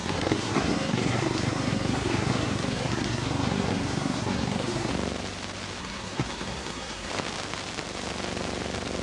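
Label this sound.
noise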